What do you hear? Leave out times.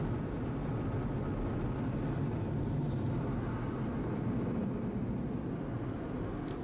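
Automatic car wash dryer blowers running, a loud, steady rush of air heard from inside the car's cabin.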